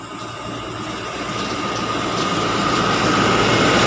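A truck passing close by, its steady rumble growing louder throughout as it approaches, with a steady high whine running through it.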